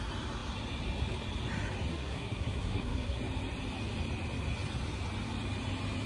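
Steady low rumble of an idling car engine close by, with a faint steady high tone above it.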